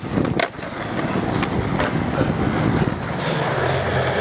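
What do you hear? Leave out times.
Skateboard wheels rolling on asphalt, a continuous gritty rumble.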